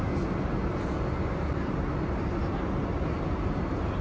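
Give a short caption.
Steady low cabin noise of a Boeing 787-8 airliner in cruise: the constant rush of airflow and engines heard inside the cabin.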